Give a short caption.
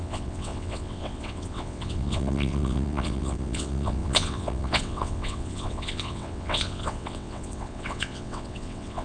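Close-miked eating: a person chewing rice and fish curry eaten by hand.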